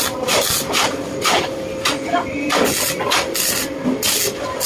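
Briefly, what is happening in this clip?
A hand tool rasping against steel in irregular short strokes, over a faint steady hum.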